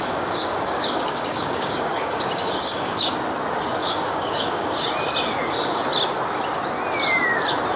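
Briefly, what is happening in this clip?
Small garden birds chirping in quick, short, high calls over a steady background hiss.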